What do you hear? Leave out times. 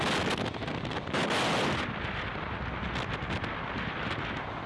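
Wind buffeting the microphone on a moving motorcycle, over the rumble of a passenger train running close alongside.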